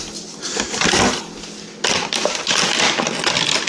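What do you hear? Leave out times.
A fillet knife being worked out of its hard white plastic holder.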